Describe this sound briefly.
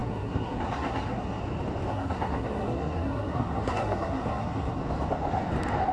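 Kintetsu express train running at speed, heard from inside the front cab: a steady rumble of the wheels on the rails, with a few sharp clicks now and then.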